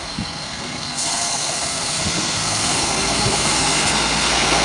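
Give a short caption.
Two coupled ČD class 814 Regionova diesel railcars pulling away from the platform: their diesel engines run under load and the sound grows steadily louder as the train gathers speed past.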